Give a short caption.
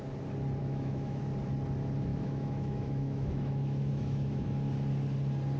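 Motorboat engine running at a steady pitch while the boat is underway, with wind and water rushing over it.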